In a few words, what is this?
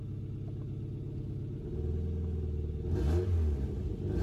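car engine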